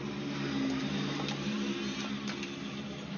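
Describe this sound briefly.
Electric heat gun running with a steady motor hum that swells and fades a little, over scattered sharp crackles of vinyl sticker film being stretched and handled.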